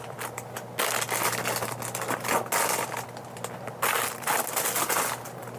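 Plastic wrappers and bags crinkling and rustling in irregular bursts as squishy toys are handled, with one sharp tap about a second in as the loudest sound.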